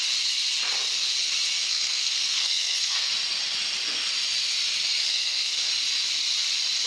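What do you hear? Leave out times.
Steady high hiss, with a few faint taps and scrapes of a trowel working mortar on a stone stair step.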